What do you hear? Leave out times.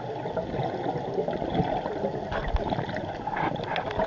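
Scuba regulator breathing heard underwater.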